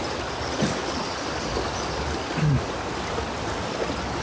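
Steady rush of fast-flowing river water. A brief, faint voice-like sound comes about two and a half seconds in.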